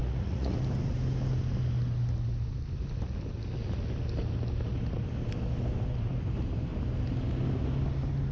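Motorcycle engine running at a steady cruise, with a constant low hum, and wind rushing over the microphone.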